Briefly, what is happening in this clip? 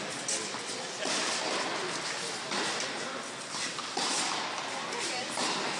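Tennis ball being struck by racquets and bouncing on an indoor hard court during a rally.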